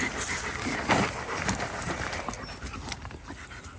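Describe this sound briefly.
Dogs panting close by, with rustling and small clicks as a backpack is handled.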